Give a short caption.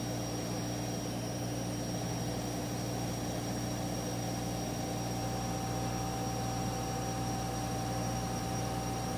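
CNC router spindle running steadily as the router trims a clear plastic sheet, with a constant high whine over a steady machine hum.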